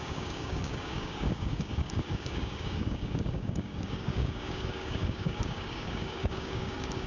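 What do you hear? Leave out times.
Wind buffeting the microphone of a camera on a fast-ridden track bicycle, over a steady rumble from the tyres on the concrete velodrome surface, with scattered short knocks.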